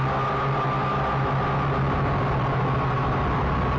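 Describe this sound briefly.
Syma X8C quadcopter's motors and propellers whining steadily, picked up close by its onboard camera. The high tone wavers slightly as the motor speed shifts in flight.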